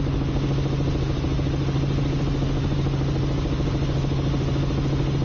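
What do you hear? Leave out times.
Helicopter in flight, heard from the cabin: a steady engine and rotor drone with a constant low hum that does not change.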